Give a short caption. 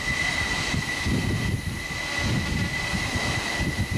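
Jet aircraft engines running on a carrier flight deck: a steady high whine over a loud, uneven rumble.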